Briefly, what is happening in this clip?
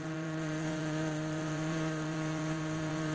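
The Bix3 RC plane's electric motor and pusher propeller whining steadily in flight, its propeller seriously damaged.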